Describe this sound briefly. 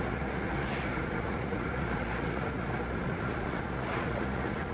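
Steady wind and road noise heard inside a car moving at road speed, a loud even rush with no change through the stretch.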